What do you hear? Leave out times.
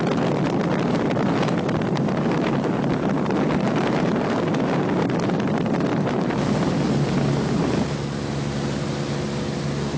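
Light aircraft's piston engine and propeller droning steadily in flight.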